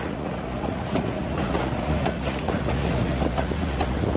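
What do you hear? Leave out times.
Narrow-gauge passenger coaches rolling past, their wheels clacking and knocking over the rail joints over a continuous rumble.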